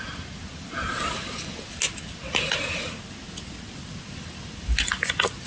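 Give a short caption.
Scattered faint clicks of small hard plastic jewel parts being picked up and handled by fingers over a decorated plastic case.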